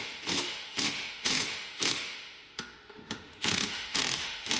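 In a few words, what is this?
hand tools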